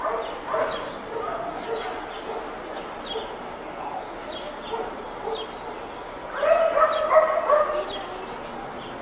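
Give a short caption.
Scattered short animal calls over a steady outdoor hiss.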